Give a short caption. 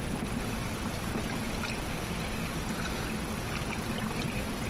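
Kayak paddling on calm water: scattered light paddle splashes and drips with water lapping at the hull over a low steady hiss.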